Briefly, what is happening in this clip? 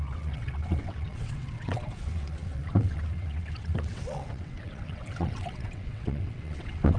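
Hobie Outback kayak moving on the water.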